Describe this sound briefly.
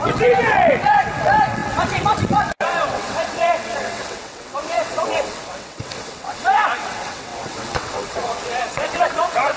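Indistinct shouts and calls of voices across a football pitch, many overlapping and none clearly worded.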